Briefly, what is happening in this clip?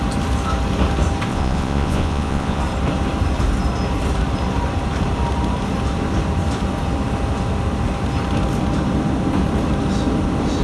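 Matsuura Railway MR-600 diesel railcar running steadily, heard from inside the cabin: engine rumble and wheel-on-rail noise, with a thin steady whine through most of it.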